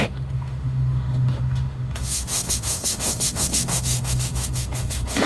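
Stiff plastic scrub brush scraping over a large sulcata tortoise's shell. A few soft strokes at first, then from about halfway a fast, even run of scratchy strokes, about five a second.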